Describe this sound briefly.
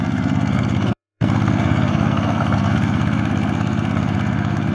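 Quick G1000 two-wheel hand tractor's single-cylinder diesel engine running steadily under load while ploughing a flooded rice paddy.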